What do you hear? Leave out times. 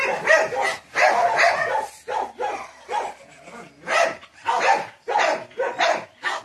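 A young dog barking over and over in quick runs of short barks, with a few brief pauses between the runs.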